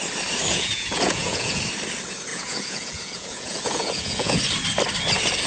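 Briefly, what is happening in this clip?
Radio-controlled monster trucks racing over dirt: a high, wavering whine from their motors and gears over a steady din of tires on dirt, with a few short knocks as they hit the ramps.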